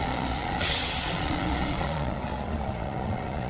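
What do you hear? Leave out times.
FDNY squad fire truck's diesel engine running as it pulls out of the firehouse.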